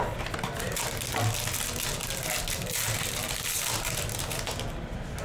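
Hands opening a trading-card box and tearing open the foil wrapper inside: a rapid run of crinkling and crackling foil that dies down about four and a half seconds in.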